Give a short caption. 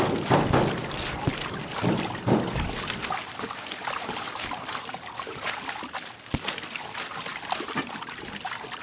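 Water splashing and trickling, with many small crackles through it, as a stormy-sea soundscape.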